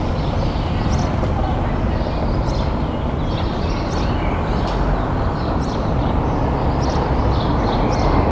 Berlin: Vermessungspunkt Friedel- / Pflügerstraße - Klangvermessung Kreuzkölln ::: 28.04.2011 ::: 09:45